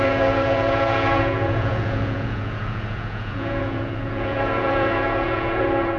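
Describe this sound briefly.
Multi-note horn of an NJ Transit Comet IV cab car leading a train, sounded as a horn show.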